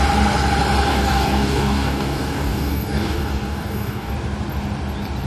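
Diesel engine of a loaded Eicher tipper truck running steadily as it drives past and moves away, its sound slowly fading.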